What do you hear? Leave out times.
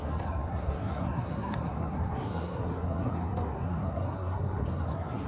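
Steady outdoor background noise with a low hum and no distinct sound event.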